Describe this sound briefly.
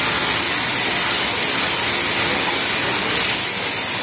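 Steady whirring din of industrial sewing machines running together on a garment-factory floor, with no single stitch rhythm standing out.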